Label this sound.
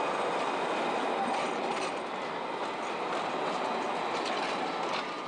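tram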